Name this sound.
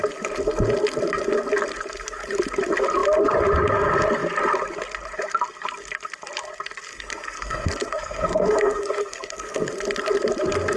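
water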